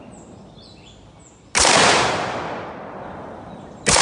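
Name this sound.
rifle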